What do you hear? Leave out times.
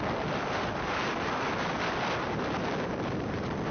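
Strong wind from a dust-filled tornado buffeting the microphone: a steady, loud rushing noise.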